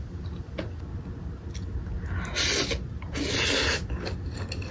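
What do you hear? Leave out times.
Close-up eating sounds.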